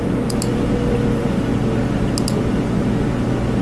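Two faint computer mouse clicks about two seconds apart, each a quick double tick of button press and release, over a faint steady hum.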